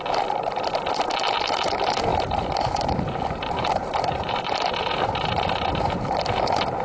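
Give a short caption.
Road noise and frequent sharp rattling from a ride along a rough unpaved dirt lane, the mounted camera jolting over the bumps.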